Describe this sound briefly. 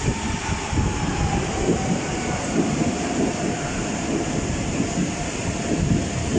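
A Berlin U-Bahn small-profile train runs past close by over the tracks and points, its wheels clattering over the rail joints.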